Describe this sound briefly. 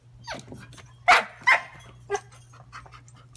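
A dog gives a short whine falling in pitch.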